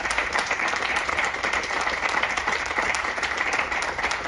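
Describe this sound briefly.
Audience applauding.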